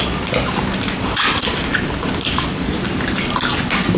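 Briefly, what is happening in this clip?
Close-miked wet eating sounds: chewing and sucking meat off a chicken wing dripping with broth.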